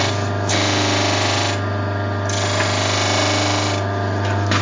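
Bench disc sander running with a steady motor hum. The end of a thin wooden inlay strip is pressed against the sanding disc three times, each a rasping pass of about a second, with short pauses between. The strip is being shortened a little at a time to fit its recess exactly.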